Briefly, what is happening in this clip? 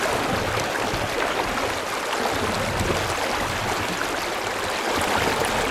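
Fast-flowing river rushing steadily over a shallow gravel bed.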